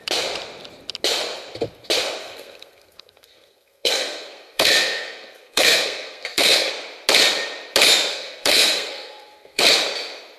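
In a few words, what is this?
gunshots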